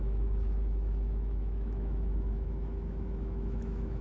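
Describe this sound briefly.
A vessel's engine droning steadily across the harbour: a constant low rumble with an unchanging hum.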